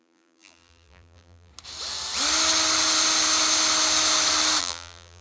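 Cordless drill boring a small reference hole through a brass piece. It spins up, runs at a steady pitch for about two and a half seconds, then winds down. A single short knock follows.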